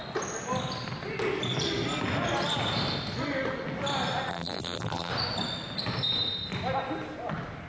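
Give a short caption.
Live basketball play on a hardwood gym floor: the ball being dribbled, short high sneaker squeaks, and players' voices calling out, all echoing in a large gymnasium.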